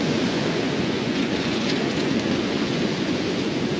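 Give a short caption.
Steady rushing of ocean surf mixed with wind blowing across the microphone, an even noise with no distinct breaks.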